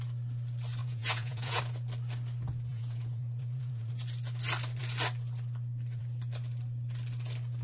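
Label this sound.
card pack wrapper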